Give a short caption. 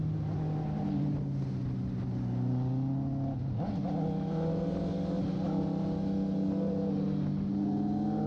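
Honda CB650R's inline-four engine heard from the saddle while riding.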